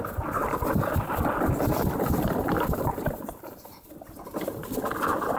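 Wind buffeting the microphone, with low thumps and crunches from footsteps on snow-covered lake ice. The sound eases off for a moment about three and a half seconds in, then picks up again.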